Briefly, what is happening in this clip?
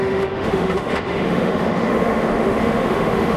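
John Deere 3039 compact tractor's diesel engine running steadily while hauling a loader bucket of mulch.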